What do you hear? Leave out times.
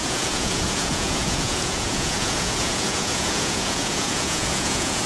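Rushing water of a rocky stream and a tall waterfall: a loud, steady rush heavy in the highs, stepping up and down in level a few times.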